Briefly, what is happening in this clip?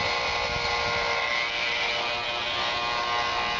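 Handheld Dremel-type rotary tool running steadily at high speed, its sanding drum grinding down a small wooden dowel knife handle.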